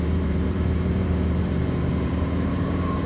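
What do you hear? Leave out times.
Class 323 electric multiple unit heard from inside the carriage as it accelerates away from a station.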